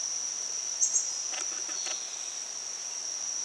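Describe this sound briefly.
A continuous high-pitched insect trill holds steady throughout, with scattered short bird chip notes and several brief runs of rapid clicks.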